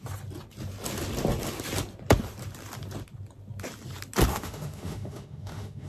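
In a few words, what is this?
tissue paper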